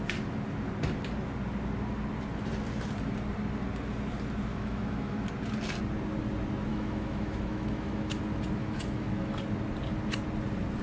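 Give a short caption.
Steady hum of kitchen machinery, with a handful of sharp clicks and taps scattered through it from a spatula, whipped-cream tub and paper waffle bag being handled.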